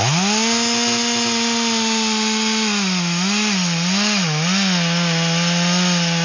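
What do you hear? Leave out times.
Chainsaw idling.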